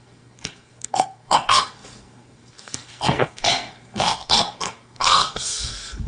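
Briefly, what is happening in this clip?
Stifled laughter held back at close microphones.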